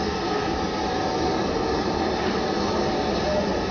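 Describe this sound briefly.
Steam locomotive drawing a train slowly into the station, its sound growing louder as it approaches.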